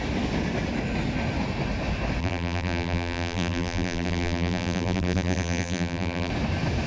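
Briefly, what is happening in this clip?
Freight train of tank cars rolling past.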